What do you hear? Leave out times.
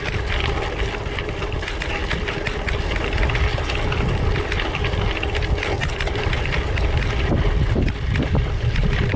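Gravel bike on 700x38c tyres riding over rough ground: a steady rumble with many small clicks and knocks from the tyres and frame, and wind buffeting the microphone.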